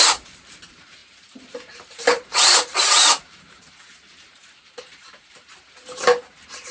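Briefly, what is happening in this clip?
Cordless drill boring the spout hole into the solid tip of a powder horn. It runs in short trigger bursts, several quick pulses at a time, with pauses between the groups while the hole is checked.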